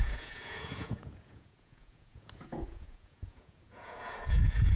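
Wooden jointer plane cutting along the edge of a board: two strokes, each about a second long, with the hiss of the shaving peeling off the edge. The second stroke is louder.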